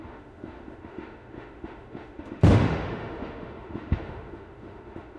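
Fireworks display: one loud firework bang a little under halfway through, echoing away over the next couple of seconds, and a smaller bang about a second and a half later, over a run of light pops and crackles.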